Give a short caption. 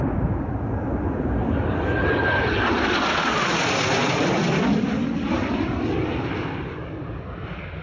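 Blue Angels F/A-18 Super Hornet jets flying overhead: loud, continuous jet engine noise.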